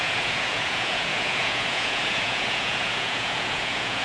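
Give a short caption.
Distant roar of an Atlas V rocket's RD-180 first-stage engine climbing away after liftoff.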